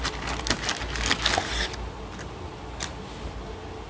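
A shiny snack wrapper crinkling and rustling as fingers dig into the package and pull out a thin potato stick: a quick run of crackles over the first two seconds, then a single tick about three seconds in.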